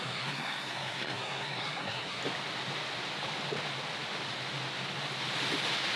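Steady rushing of a mountain stream flowing near the campsite, growing a little louder toward the end, with a few faint ticks and a sharp click near the end.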